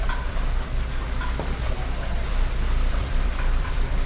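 Steady rushing hiss of restaurant kitchen background noise over a low hum, with a few faint light ticks.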